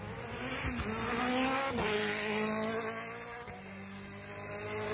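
Rally car engine running at high revs, rising in pitch and then dropping abruptly about two seconds in, then holding a fairly steady note.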